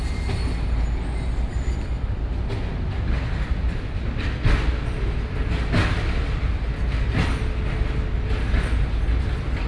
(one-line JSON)
{"title": "Taoyuan, Taiwan - Construction noise", "date": "2013-09-11 11:37:00", "description": "Construction noise, Zoom H4n+ Soundman OKM II", "latitude": "24.99", "longitude": "121.31", "altitude": "99", "timezone": "Asia/Taipei"}